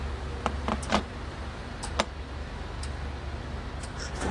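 Chrome sockets and ratchets from a Kobalt socket set clinking against each other and against the plastic tool case as they are handled: a few sharp clicks in the first three seconds, the loudest a little after one second. A steady low hum runs underneath.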